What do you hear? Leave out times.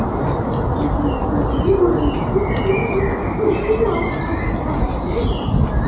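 Small birds chirping and twittering throughout, with a pigeon cooing low now and then, over a steady low background hum.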